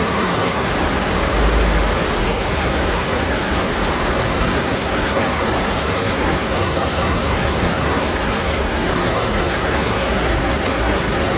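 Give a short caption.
Steady rain falling, an even, unbroken hiss with no thunder.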